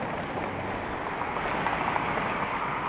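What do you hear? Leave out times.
Wind rushing over the microphone of a moving bicycle, mixed with passing street traffic.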